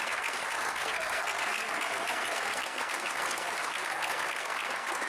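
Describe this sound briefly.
Audience applauding: a room full of clapping hands that breaks out all at once and keeps up steadily.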